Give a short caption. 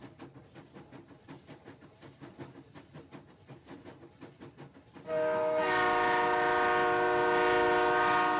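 Train horn sounding a chord.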